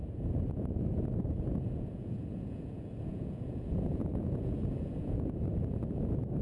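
Rushing wind buffeting the microphone of a camera carried by a paraglider in flight: a loud, low rumble that eases a little midway before building again.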